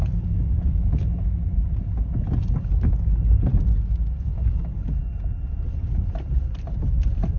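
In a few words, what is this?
car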